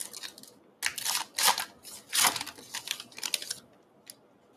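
A baseball card pack's paper wrapper being torn open and crinkled by hand, in a run of crackly rustles that dies down about four seconds in, followed by a couple of faint ticks.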